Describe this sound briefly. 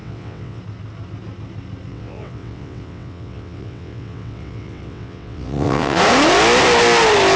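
Ford Mustang GT's 5.0 Coyote V8 idling.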